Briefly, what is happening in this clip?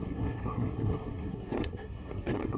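Close-up microphone handling noise: a steady low rumble with a few sharp knocks.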